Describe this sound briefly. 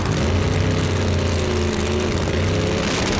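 Drag race cars' engines running hard at full throttle, the pitch rising and falling as they launch off the line and run down the strip.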